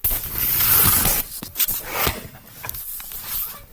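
Handling noise from the camera being picked up and moved: a sudden burst of rubbing and rustling on the microphone, with a few knocks, the loudest about two seconds in.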